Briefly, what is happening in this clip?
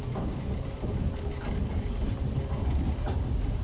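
JR East 115 series electric train standing at a station platform: a steady low rumble with a faint constant hum from its onboard equipment.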